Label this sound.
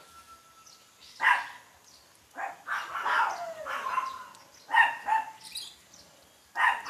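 dog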